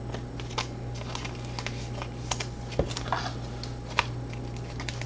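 Scattered light clicks and taps of typing on a computer keyboard, with one low thump about two and a half seconds in, over a steady low electrical hum.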